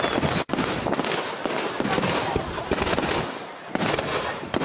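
Aerial fireworks bursting overhead: a dense run of sharp cracks and pops. The sound drops out for an instant less than a second in.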